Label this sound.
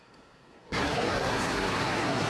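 river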